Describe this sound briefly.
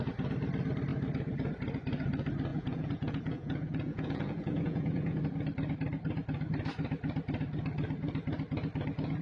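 Harley-Davidson Heritage Softail Twin Cam V-twin idling steadily through a handmade full-system fishtail exhaust.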